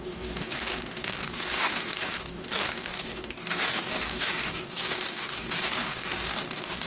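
Clear plastic bag crinkling and rustling in uneven crackles as small packets of diamond-painting drills are pushed back into it by hand.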